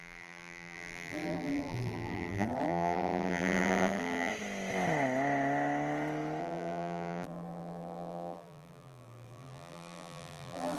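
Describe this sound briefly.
Toyota Celica TA23 rally cars accelerating hard out of a hairpin and pulling away up the road. The engine note climbs through the revs again and again, dropping at each gear change, with a few abrupt cuts between passes.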